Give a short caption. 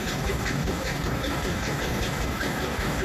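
1958 Brons two-cylinder slow-running diesel engine running steadily, its exhaust beating in an even, slow rhythm.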